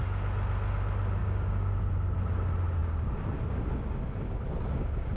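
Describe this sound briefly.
A boat's engine running steadily under way, its pitch shifting up and down a few times.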